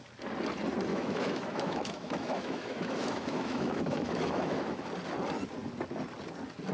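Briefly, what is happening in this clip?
Canoe hull scraping over gravel and stones as it is dragged by the bow into the creek, with footsteps crunching on the rocks.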